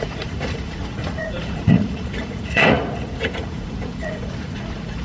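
Shop ambience: a steady low hum, with a dull thump about two seconds in and then a sharp clack just under three seconds in, as merchandise is taken down from a pegboard display.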